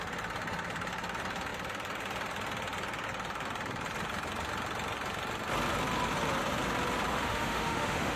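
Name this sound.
tractor engine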